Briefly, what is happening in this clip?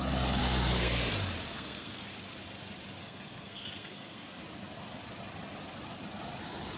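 Road vehicles passing one after another, each pass a swell of engine and tyre noise that rises and fades; four passes.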